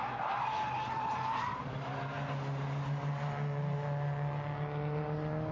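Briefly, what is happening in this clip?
Drift cars' engines revving hard, pitch rising and falling again and again as they slide through corners, with tyres squealing and skidding. The sound changes abruptly a few times as one car gives way to another.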